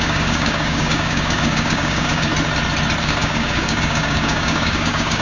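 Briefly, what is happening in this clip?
Honda 5 hp four-stroke outboard motor idling steadily with its lower unit in a barrel of water, running evenly on a freshly cleaned carburetor and re-gapped spark plug.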